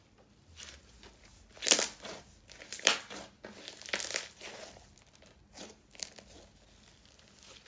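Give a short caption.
Neon green snow fizz slime, a crunchy slime, being squeezed, stretched and pressed by hand, crackling and crunching in irregular bursts with short lulls between.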